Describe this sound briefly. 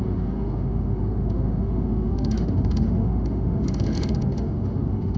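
Car cabin noise while driving on a highway: a steady low rumble of the engine and the tyres on the road.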